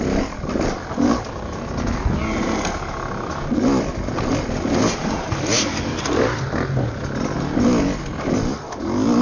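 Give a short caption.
GasGas enduro motorcycle engine revving up and down repeatedly, heard close up from the bike itself, as the rider works through an obstacle section.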